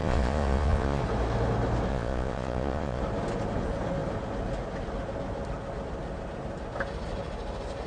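1949 GMC pickup's original 228 cubic-inch inline-six running under way, heard from inside the cab along with road noise. The sound is steady, growing gradually quieter over the second half.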